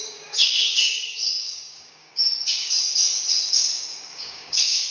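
Baby macaque crying out in a string of short, high-pitched screeches, about two a second with a brief pause about two seconds in: an upset young monkey calling at a shut door.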